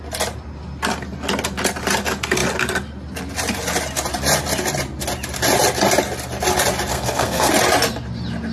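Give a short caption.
Kitchenware being handled.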